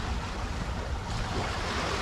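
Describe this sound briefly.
Muddy estuary water washing and lapping into a small gully between mud banks and rocks, with wind buffeting the microphone.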